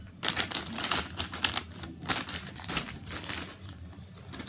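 Plastic packaging crinkling and rustling as it is handled and opened, in a quick run of irregular rustles that thin out near the end.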